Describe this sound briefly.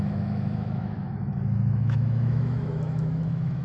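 Lifted pickup trucks accelerating hard from a standstill. Their engines rev up through the gears in repeated rising steps that drop back at each shift.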